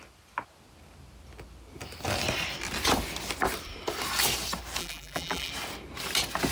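Pages of a picture book being handled and turned: quiet at first apart from one small click, then from about one and a half seconds in, paper rustling with several short sharp taps.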